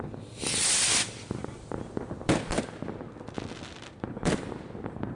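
Fireworks going off: a loud hissing rush about half a second in, then sharp bangs, two close together in the middle and a loud one near the end, over continual small pops and crackles.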